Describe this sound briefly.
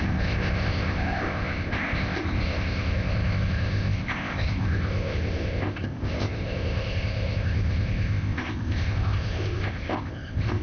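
Tractor engine running steadily under load, its note shifting up and down in steps, with occasional short knocks.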